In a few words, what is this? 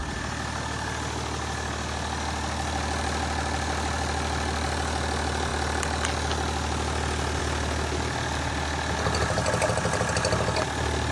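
diesel engine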